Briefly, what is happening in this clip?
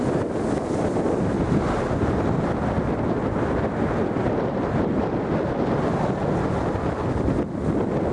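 Strong wind buffeting the microphone over rough, stormy sea surf surging and breaking against a stone sea wall: a steady, loud rush.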